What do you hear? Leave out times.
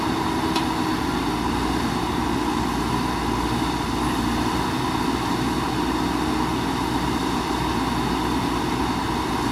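JCB backhoe loader's diesel engine running steadily under load as it works its digging arm, with a few faint clicks of the bucket and soil handling.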